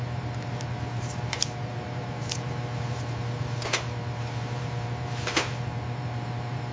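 Steady electrical hum of running lab equipment, with a low drone and several fixed higher tones, broken by several sharp clicks, three of them louder, around one and a half, three and a half and five and a half seconds in.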